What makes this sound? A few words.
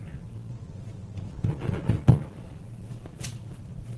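paper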